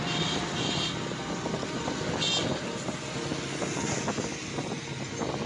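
A motorcycle's engine running steadily while it is ridden through city traffic, with the noise of other vehicles around it. Three short high-pitched chirps come within the first three seconds.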